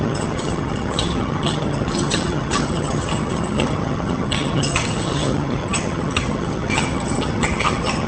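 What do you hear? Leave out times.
Close-miked eating of rice and chicken by hand: wet chewing and mouth clicks.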